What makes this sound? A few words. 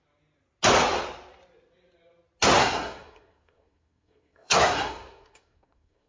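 pistol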